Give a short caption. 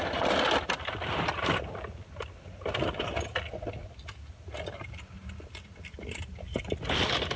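Rustling and scraping of a phone being carried and handled with its microphone covered, with scattered clicks and knocks.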